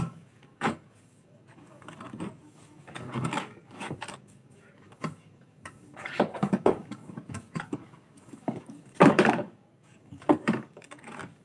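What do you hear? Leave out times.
Irregular plastic knocks, clunks and rustling as the plastic base and cabinet of a top-loading washing machine are handled and the drain hose shifts about.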